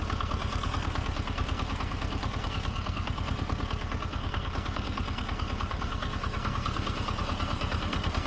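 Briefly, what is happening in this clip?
Tomo Vinković TV 731 tractor's diesel engine running steadily at a constant speed, with a rapid, even firing beat.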